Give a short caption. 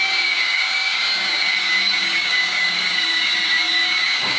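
Electric long-handled drywall sander running, a steady high motor whine as the spinning head sands the drywall.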